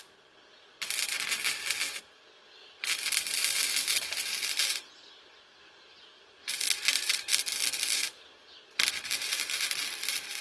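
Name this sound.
welder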